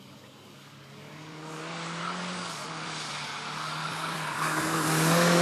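A car's engine running hard as it approaches at speed on a sprint course, growing steadily louder. There is a brief break in the engine note about two and a half seconds in, and it is loudest near the end as the car slides past on wet asphalt.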